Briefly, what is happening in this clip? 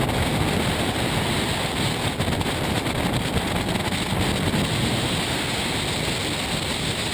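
Race car at speed heard from its onboard camera: a loud, steady rush of wind buffeting the microphone over the car's running engine and road noise.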